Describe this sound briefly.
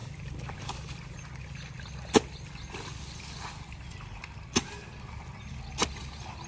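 A hand hoe chopping into wet, muddy soil.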